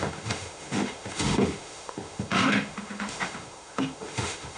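Plastic K'nex pieces of a model sword knocking and rattling against a wooden tabletop as the sword is handled and set down, a string of short knocks with the loudest about a second and a half and two and a half seconds in.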